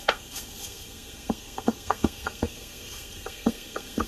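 Pepper dispenser being worked over a pan of beef, giving a run of light, irregular clicks of about two or three a second, starting about one and a half seconds in, over a faint hiss.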